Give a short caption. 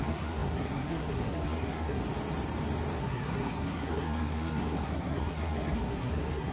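A ship's engines and machinery droning steadily, heard on deck: an even low hum with a few steady tones and no change in speed.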